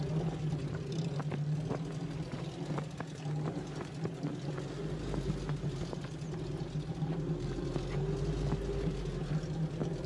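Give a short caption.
Off-road vehicle engine running steadily as a UAZ-469 crawls over a rocky forest track.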